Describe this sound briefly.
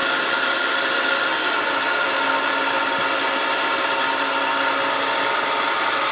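Machine-driven 13 mm twist drill, freshly ground and point-thinned, boring a hole in a metal plate.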